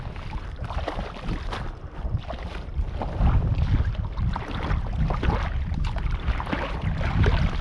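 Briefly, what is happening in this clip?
Wind rumbling and buffeting on the microphone in gusts, over a rush of water.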